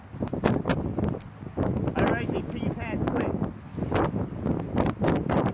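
Wind buffeting the microphone in gusts, with brief indistinct voices.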